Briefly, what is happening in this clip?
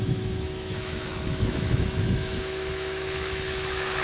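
Electric Align T-Rex 600 RC helicopter in flight: a steady motor-and-gear whine over the chop of the rotor blades, growing louder and softer as it flies nearer and farther away.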